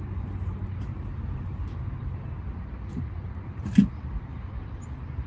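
Metal wheelchair frame being shifted across inside a car, with faint clicks and one sharp knock about three and a half seconds in as it is set down, over a steady low rumble.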